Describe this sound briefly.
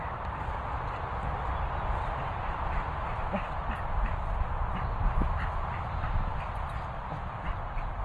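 A dog rolling on its back in grass: scattered light ticks and rustles over a steady low rumble of wind on the microphone.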